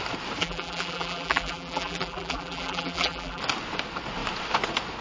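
Hail and heavy rain hitting the vehicle's roof and windshield, heard from inside the cab: a steady rain hiss with many sharp, irregular clicks and knocks of individual hailstones striking.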